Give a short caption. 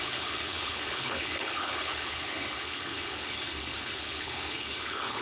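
Chana dal fritters (kachri) sizzling steadily as they deep-fry in hot oil in a kadhai.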